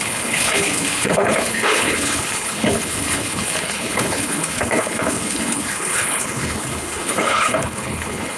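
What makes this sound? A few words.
frying food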